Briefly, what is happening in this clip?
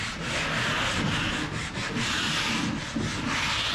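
Sandpaper rubbed back and forth over wooden cabinet doors, sanding them smooth before lacquer paint.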